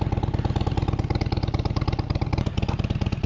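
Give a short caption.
2016 Harley-Davidson Forty-Eight's 1200 cc air-cooled V-twin, fitted with an aftermarket muffler, being started.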